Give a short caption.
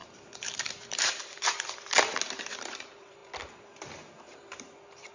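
Foil trading-card booster pack wrapper crinkling and being torn open.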